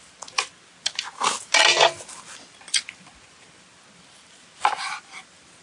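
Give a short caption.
A knife slicing through seared beef tenderloin on a wooden cutting board.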